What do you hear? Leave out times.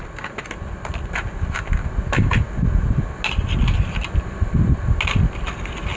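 Clicking and crackling of a clear plastic piston-kit tray being opened, and the new piston and its small parts being handled in it: scattered sharp clicks and rattles in small clusters over a low background rumble.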